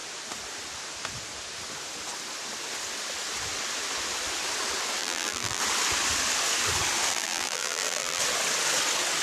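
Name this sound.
stream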